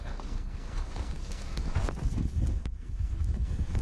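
Wind rumbling on the microphone of a body-worn camera, with a few crunches and knocks as a person steps through snow and alder branches.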